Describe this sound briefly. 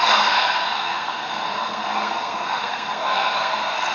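Ice-rink sound during a hockey game: a steady hum with several sharp swishes of skate blades scraping the ice.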